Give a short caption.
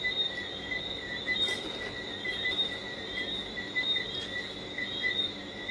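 Cricket chirping: a steady, rapidly pulsing high trill.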